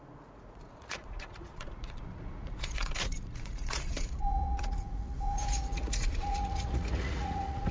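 Car keys jangling and clicking inside a Honda Civic's cabin. About four and a half seconds in, the engine starts and settles into a low steady run, while a dashboard warning chime beeps about once a second.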